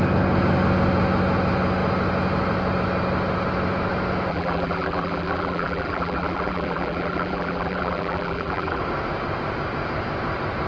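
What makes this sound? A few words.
engine room machinery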